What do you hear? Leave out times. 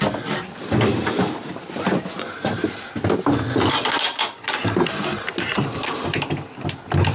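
Wooden cupboard doors in a small cabin being opened and handled: a string of scattered knocks, clicks and rustles, with no steady machine sound.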